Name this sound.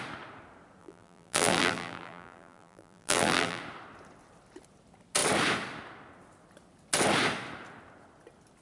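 rifle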